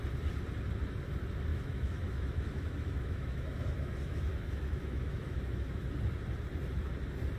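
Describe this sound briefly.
Freight cars of a long freight train rolling past, a steady low rumble of wheels on the rails.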